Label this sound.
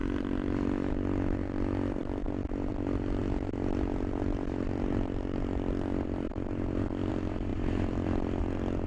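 motorcycle engine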